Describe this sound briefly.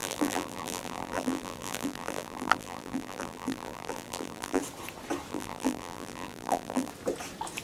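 Two-week-old Labrador retriever puppies whimpering and squeaking in many short, irregular cries while they nurse.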